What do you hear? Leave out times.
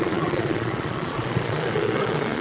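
A pause in speech filled by steady background noise, with faint traces of a voice.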